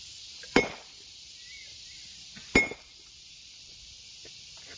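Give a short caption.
Hammer striking rock to break it.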